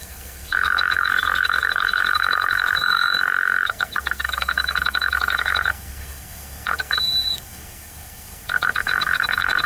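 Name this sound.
frog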